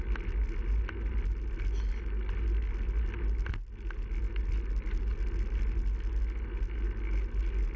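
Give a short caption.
Steady wind rumble on a bicycle-mounted camera's microphone while riding a road bike along an asphalt road.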